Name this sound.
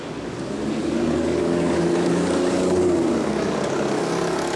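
car exhaust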